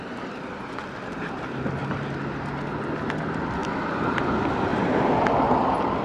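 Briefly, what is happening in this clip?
A car driving past on the road.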